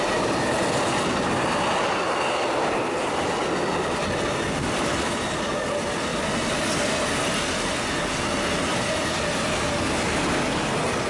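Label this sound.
freight train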